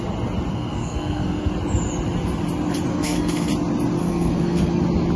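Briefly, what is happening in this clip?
Greater Anglia electric multiple-unit train standing at the platform, giving a steady low electric hum over a wash of noise.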